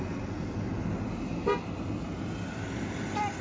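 Steady road and engine rumble of a moving car, heard from inside the cabin, with a short horn toot about one and a half seconds in and a fainter brief toot near the end.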